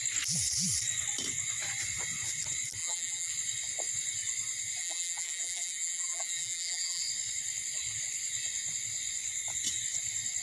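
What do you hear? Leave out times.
Steady high-pitched trilling of insects in the background.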